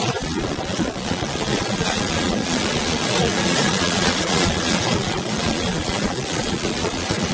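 Steady, loud storm wind buffeting the microphone aboard a vessel in heavy seas, over a low rumble and the wash of breaking waves.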